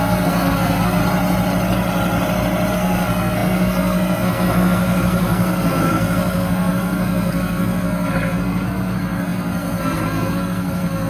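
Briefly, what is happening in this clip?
Subcompact tractor engine running steadily while driving a PTO-driven flail mower cutting grass.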